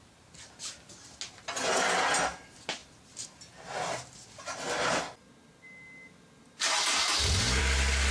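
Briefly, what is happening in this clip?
An aerosol spray can hissing in repeated bursts under the car.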